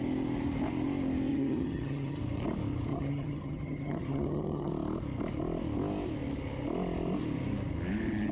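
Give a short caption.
Dirt bike engine under way, heard close up from the rider's onboard camera.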